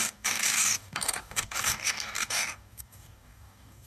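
Coins clattering into the coin slot of a toy cash register: a run of rattles and clicks lasting nearly three seconds, then quiet.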